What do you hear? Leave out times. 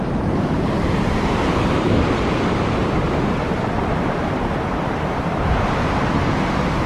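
Ocean surf breaking and washing in over the shore in a continuous rush of foaming waves.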